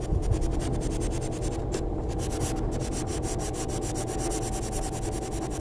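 Ochre colored pencil scratching faintly on drawing paper in short hatching strokes.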